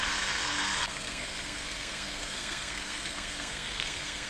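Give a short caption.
Meat sizzling in a frying pan.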